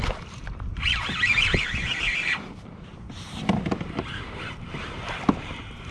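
Daiwa BG3000 spinning reel buzzing for about a second and a half as line is worked in with a fish coming onto the line, followed by a few sharp knocks.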